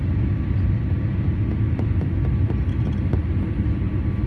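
Boeing 787 cabin noise on descent: a steady low rumble of airflow and engines heard from a window seat, with a few faint ticks about halfway through.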